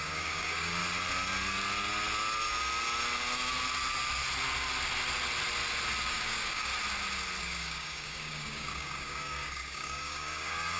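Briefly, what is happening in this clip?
Racing go-kart engine close by, its pitch rising as it accelerates out of the corners and dropping as it slows for the next, several times over, with a steady rushing hiss behind it.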